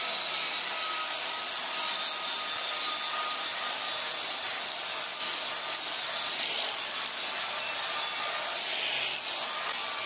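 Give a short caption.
Angle grinder with an abrasive disc grinding the steel blade of a pair of scissors held in a vise: a steady grinding hiss over the motor's whine.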